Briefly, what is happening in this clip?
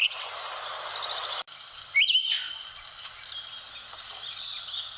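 Orange-headed thrush singing.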